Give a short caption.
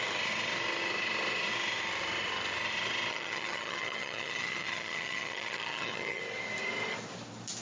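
Percussive massage gun running steadily against a patient's back to loosen the muscles before an adjustment.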